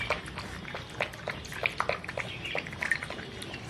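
Puppy eating: irregular sharp clicks and smacks of chewing and lapping, several a second.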